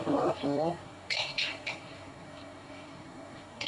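Metal teaspoon clinking against a small porcelain cup while syrup is spooned out to soak a cake layer: a few sharp clinks about one and a half seconds in, and one more near the end.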